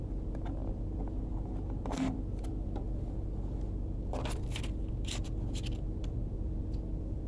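A smartphone being set into its cardboard box tray by hand: light taps and scrapes, one sharper knock about two seconds in, and a run of small clicks around four to six seconds in, over a faint steady hum.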